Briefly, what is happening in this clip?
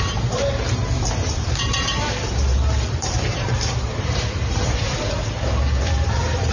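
Hand mixing raw pork chop pieces with flour and a little water in a stainless steel bowl: wet squishing of the coated meat, with irregular scrapes and taps of hand and meat against the metal over a steady low hum.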